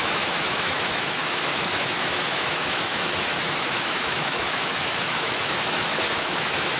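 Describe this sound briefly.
Waterfall pouring over a rock ledge into a pool.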